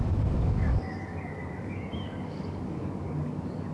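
Outdoor woodland ambience with birds chirping: several short calls and trills over a steady hiss. A low rumble in the first second cuts off abruptly about a second in.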